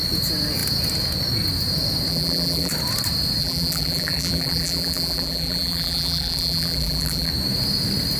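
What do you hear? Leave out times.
Crickets trilling in one steady, unbroken high-pitched chorus over a low background rumble.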